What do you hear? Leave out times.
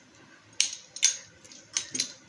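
Wheel pizza cutter slicing through a baked pizza in a metal pizza pan: irregular clicks, knocks and scrapes of the blade and pan.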